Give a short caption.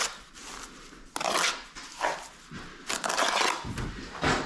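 A masonry trowel scraping and scooping wet, gritty mortar off a mortar board.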